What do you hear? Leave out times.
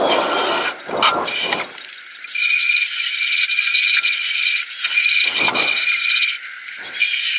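Hand ratchet clicking in irregular short strokes as rusty bolts are backed out of a car's fuel filter mount from underneath.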